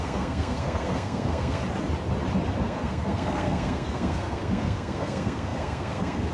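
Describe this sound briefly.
ICF passenger coach running on the line, heard from its open doorway: a loud, steady rumble and clatter of the wheels on the rails.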